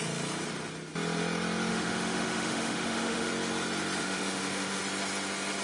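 Small ATV engine running steadily; its sound sags for a moment, then comes back stronger about a second in and holds steady.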